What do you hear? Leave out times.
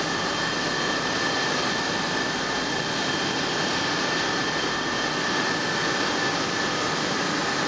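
No-twist welding wire coiler running steadily as it lays wire down into a carton: a loud, even machine noise with a steady high-pitched whine running through it.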